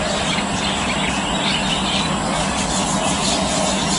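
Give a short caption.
Outdoor ambience of small birds chirping now and then over a steady insect drone, with no one speaking.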